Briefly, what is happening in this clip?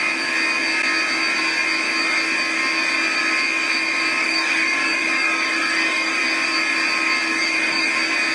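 DEC RZ29B-VA 4.3 GB SCSI hard drive spinning up.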